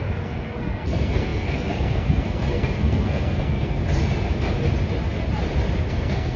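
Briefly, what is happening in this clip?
Passenger train running, heard from on board.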